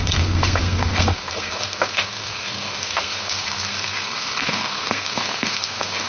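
Spinach-filled börek pastries frying in hot oil in a pan: a faint sizzle with scattered sharp pops and crackles.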